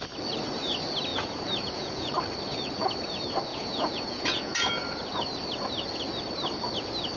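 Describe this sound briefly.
Chickens clucking outdoors, with a steady high-pitched drone behind.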